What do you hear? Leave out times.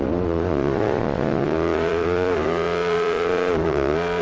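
Race motorcycle engines on a starting grid, heard onboard a Ducati Panigale V4 R.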